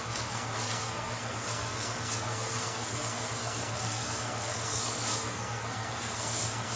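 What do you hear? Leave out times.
Tack cloth wiped over a car's body panels to lift dust before painting: soft rubbing hiss in irregular strokes, over a steady low hum.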